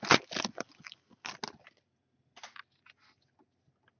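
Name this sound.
card pack wrapper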